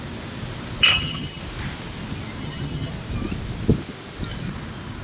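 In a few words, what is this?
baseball bat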